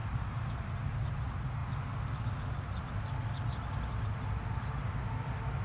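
Two Claas Lexion combine harvesters cutting grain: a steady, loud, low drone of their engines and threshing machinery running under load.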